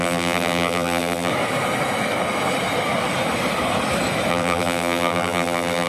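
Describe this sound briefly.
Indian Railways WAG-7 electric freight locomotive sounding its air horn in two long blasts with a short break.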